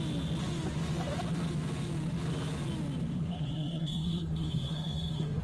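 Motorcycle and car engines in slow city traffic: a steady engine drone, with engine notes sliding down in pitch several times in the first few seconds.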